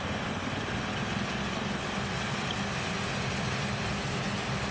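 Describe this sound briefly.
Industrial wood chipper with a large electric motor running, a loud, steady mechanical din, with an excavator's engine running alongside.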